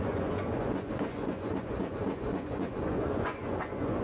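Steady rushing drone inside an AC-130J gunship cabin. From about a second in, a quick, uneven run of about a dozen sharp metallic clacks sounds over it, roughly four a second.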